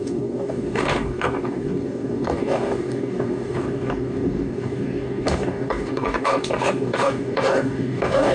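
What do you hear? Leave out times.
Chopped food being swept by hand across a wooden cutting board and dropped into a silicone baking liner, with short rubbing and knocking sounds.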